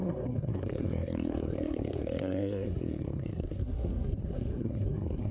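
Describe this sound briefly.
Dirt bike engine running hard under load on a sandy trail climb, the revs rising and falling with the throttle throughout, over a steady rush of noise and chassis clatter.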